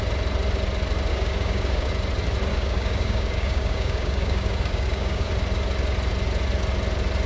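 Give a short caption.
Car engine idling steadily.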